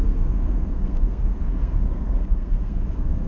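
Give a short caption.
Steady low rumble of a car driving on the road, heard from inside the cabin: engine and tyre noise, with no change in pace.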